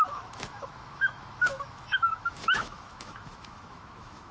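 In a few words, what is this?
dog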